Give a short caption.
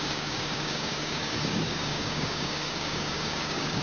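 Steady rush of wind and sea around a fishing boat at sea, with a low steady hum underneath.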